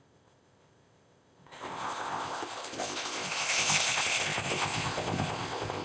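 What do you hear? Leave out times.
Model train running on the layout: a small electric locomotive motor whirring with wheel and rail noise.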